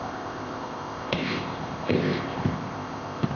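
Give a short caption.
Aerial fireworks.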